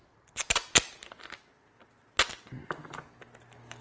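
Sharp snapping rips of clear adhesive tape being pulled and torn from the roll: three close together about half a second to a second in, and one more about two and a half seconds in, with a few small ticks after it.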